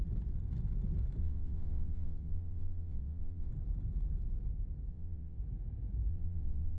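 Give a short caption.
Car driving on snow-covered roads, heard from inside the cabin: a steady low rumble of engine and tyre noise.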